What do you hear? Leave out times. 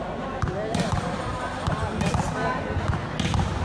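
A volleyball being struck and bounced: about a dozen sharp, irregular thuds over the hall's steady background of crowd chatter.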